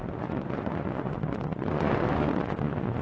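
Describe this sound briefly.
Falcon 9 rocket's nine first-stage Merlin engines firing during the climb shortly after liftoff: a steady rushing noise.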